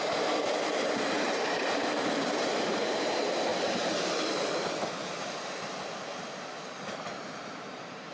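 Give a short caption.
KiHa 40 diesel railcars approaching and passing close by.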